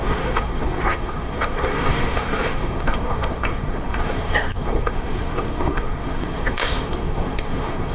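A person chewing a mouthful of salad with the mouth closed, with soft wet mouth clicks throughout and one sharper click about six and a half seconds in.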